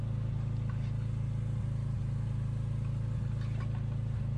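A small engine idling steadily at an even pitch, with a few faint clicks over it.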